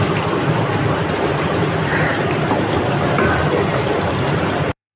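Fish curry simmering in a kadai, a steady bubbling hiss, with a couple of faint knocks of a wooden spatula as the gravy is stirred. The sound cuts off suddenly near the end.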